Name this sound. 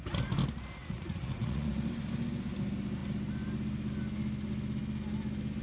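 car engine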